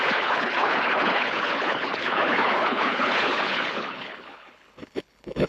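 Splashing water of someone swimming, a dense, even splashing that fades out about four seconds in.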